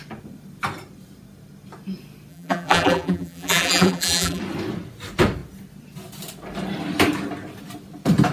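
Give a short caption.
Metal pots, pans and lids clanking and clattering against each other as they are handled and stacked.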